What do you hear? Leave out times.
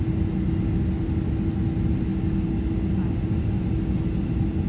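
Inside the cabin of a Boeing 767-300ER holding still on the taxiway: its turbofan engines idling together with the cabin air, a steady low rumble with a constant hum.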